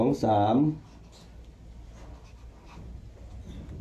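A man speaks briefly at the start, then faint strokes of a felt-tip marker on paper are heard as numbers are written.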